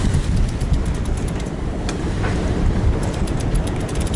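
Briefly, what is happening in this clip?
Strong wind buffeting the microphone on a sailing yacht under way in a fresh breeze, with water rushing past the hull: a steady, loud rumble.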